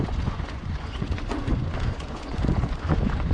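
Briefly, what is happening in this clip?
Orbea Oiz full-suspension mountain bike descending a loose rocky trail: tyres crunching over stones and the bike rattling with many small knocks, under steady wind rush on the microphone.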